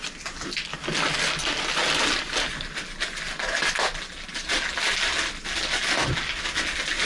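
Clear plastic bag crinkling and rustling in irregular crackles as a garment is pulled out of it, with one sharper crackle about four seconds in.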